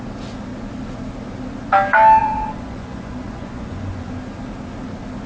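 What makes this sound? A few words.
phone chime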